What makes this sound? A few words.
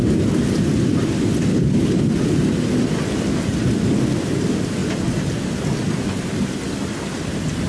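thunderstorm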